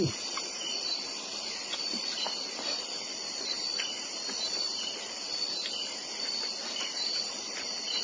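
Steady, high-pitched chorus of crickets and other insects, with a few faint scattered clicks.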